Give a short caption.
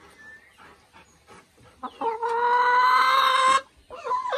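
Boris Brown laying hens cackling loudly: runs of short, rapidly repeated clucks broken by longer drawn-out calls.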